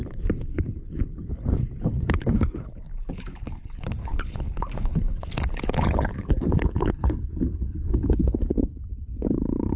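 Small boat moving on the sea: water splashing and slapping against the hull with many short knocks, over a heavy low wind rumble on the microphone.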